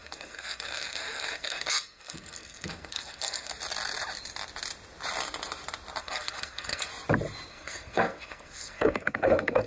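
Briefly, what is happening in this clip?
Small objects being handled on a wooden workbench: irregular rustling and crinkling.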